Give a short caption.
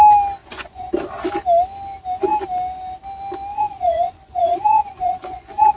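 Minelab GPZ 7000 metal detector's audio: a steady threshold hum that swells and wavers up and down in pitch again and again as the coil is swept over a dug spot. This is a faint target response that has sharpened up, which the operator is pretty sure is not a hot rock.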